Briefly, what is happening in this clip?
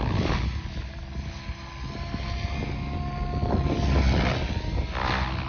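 SAB Goblin 700 electric RC helicopter with a Pyro 800 motor flying 3D aerobatics: rotor blades whooshing over a motor-and-gear whine whose pitch rises and falls with each manoeuvre.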